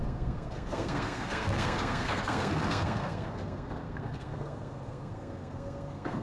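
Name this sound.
excavator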